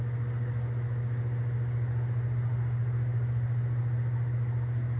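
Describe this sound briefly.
Steady low hum of reef aquarium equipment, pumps and fans running.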